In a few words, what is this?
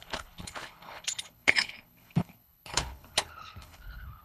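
water truck pump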